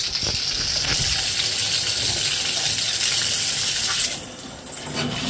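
Water running through a newly fitted KAIREY LED handheld shower head, a steady hiss of spray, turned on to test the hose connection for leaks. The hiss drops away for about half a second near the end, then returns more quietly.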